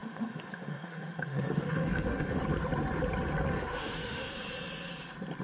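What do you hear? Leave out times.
Scuba diver breathing through a regulator, heard underwater: a short hiss as each breath is drawn through the demand valve.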